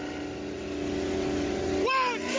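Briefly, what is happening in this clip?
Supercharged 5.8 L V8 of a 2014 Shelby GT500 heard from inside the cabin while cruising, with road and wind noise.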